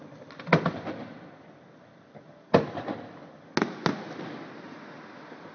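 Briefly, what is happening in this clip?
Aerial firework shells bursting overhead: a dozen or more sharp bangs at irregular intervals, some two or three in quick succession, each trailing off in a long echoing rumble.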